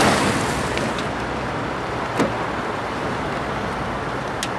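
A taxi pulling up, its road and engine noise swelling at the start and then fading to a steady street hiss. A click about two and a half seconds in as its rear door is opened, and a sharp tick near the end.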